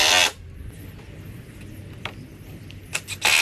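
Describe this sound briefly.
Cordless drill/driver running in short bursts, driving screws into pallet wood. There is a quick cluster of bursts.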